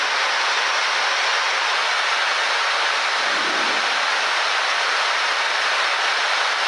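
Steady rushing airflow noise on the flight deck of a Boeing 747-400 at high-speed climb, about Mach 0.84 near 34,000 ft.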